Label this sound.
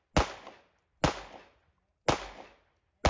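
pistol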